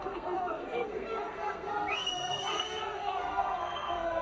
Italian Fans, Aarau, Schweiz - Italian Fans 1
In the European Championship Italy won a match against Spain. The italian fans of Aarau walks through the city and meet at a circle. Signalhorns, singing and shouting.